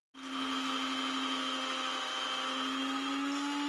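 Electric mixer grinder with a stainless-steel jar running steadily, blending pomegranate seeds with added water into juice. The sound cuts out for a moment just after the start, then the motor hum runs on with its pitch rising slightly.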